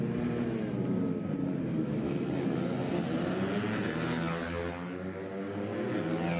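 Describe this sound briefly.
Racing motorcycle engines running at high revs as the bikes pass close by one after another, the pitch sweeping with each pass.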